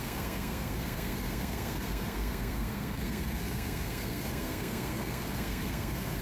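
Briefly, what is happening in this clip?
Heavy rain falling steadily.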